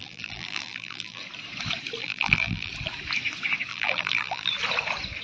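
Water trickling and splashing as a fishing net is raised out of shallow creek water, with irregular small splashes from fish thrashing in the net. A couple of dull thumps come about halfway through.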